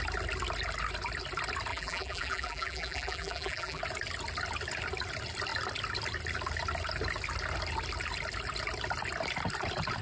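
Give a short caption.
Shallow, slow-moving creek trickling over stones and around boulders: a steady, gentle water sound.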